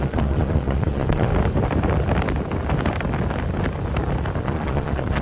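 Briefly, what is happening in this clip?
Wind buffeting the microphone over a steady drone of motorboat engines and rushing water.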